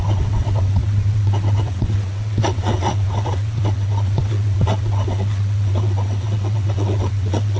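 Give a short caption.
Glass dip pen scratching over paper in short strokes and ticks, over a steady low hum.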